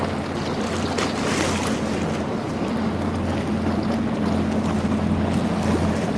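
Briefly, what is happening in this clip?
Twin Mercury 300 outboard engines on an Axopar cabin boat running at speed, a steady low drone mixed with the rush of the hull's spray on choppy water and wind on the microphone.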